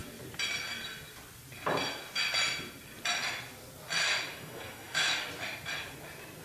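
Pool balls clacking against one another, about nine separate sharp knocks at irregular intervals, each with a short ringing tone, as the balls are gathered for the next rack.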